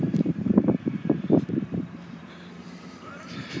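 Irregular low thumps and rumble of a handheld camera being carried and handled, then a faint steady hum.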